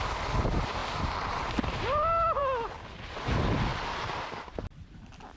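Wind rushing over an action camera's microphone and skis scraping over packed snow while skiing. A brief call that rises and falls comes about halfway, and the rushing noise drops off near the end.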